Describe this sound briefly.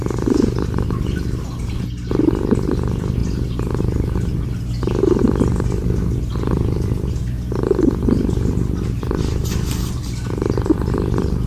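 Kitten purring steadily while being stroked.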